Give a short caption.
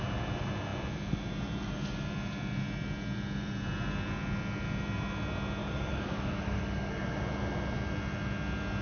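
Steady low hum with a faint rumble beneath it: room tone in a quiet gallery hall.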